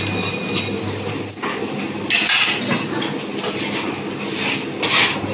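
Metal cake-decorating tools clinking against a metal turntable: a sharp clink about two and a half seconds in and a few softer ones after, over a steady low hum.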